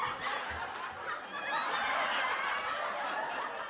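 Several people laughing and shrieking at once, a dense burst of overlapping voices that starts suddenly and dies away after about four seconds.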